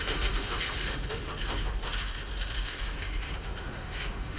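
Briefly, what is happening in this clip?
Fishing boat deck gear running at sea.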